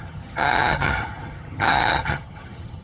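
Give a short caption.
A person breathing hard in sharp gasps.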